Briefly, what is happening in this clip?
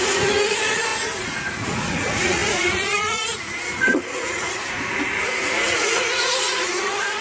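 Several 1:10 scale nitro RC touring cars' small glow-fuel engines running at high revs, their pitch rising and falling as they brake and accelerate around the track.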